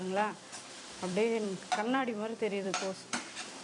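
A perforated steel spoon stirs and tosses shredded cabbage in a stainless-steel pan over a steady sizzle, scraping the pan and clicking sharply against it a few times in the second half. A pitched, voice-like sound comes and goes with the stirring.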